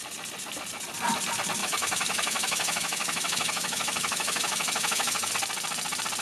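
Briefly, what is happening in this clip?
Small brass oscillating-cylinder model steam engine running on compressed air.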